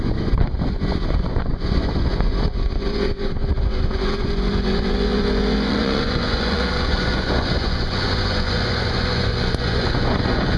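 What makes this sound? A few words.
snowmobile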